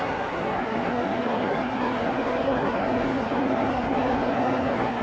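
Steady rushing outdoor noise with a distant engine hum that comes in about half a second in, holds a steady pitch, and drops away near the end, like a vehicle passing.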